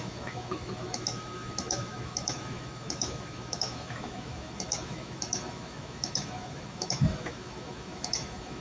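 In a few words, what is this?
computer clicks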